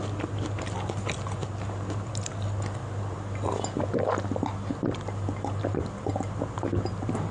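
A person gulping a drink from a glass: a run of short swallowing sounds, about one a second, beginning about three and a half seconds in.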